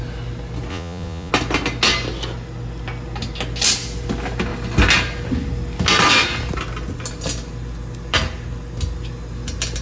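Small plastic toy minifigures and a toy shield being handled and set down on a hard tabletop: a scattering of short clicks and taps, with a denser clatter about five and a half seconds in.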